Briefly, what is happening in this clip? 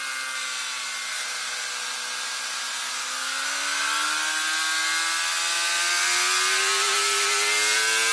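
Suzuki GSX-R 750 K8's inline-four engine pulling hard on track, the pitch climbing through the revs and dropping back at three quick upshifts. The pitch falls as the throttle comes off.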